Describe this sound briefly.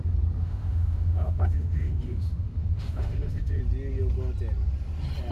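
Steady low rumble of a Chevrolet's engine and road noise heard inside the moving car's cabin.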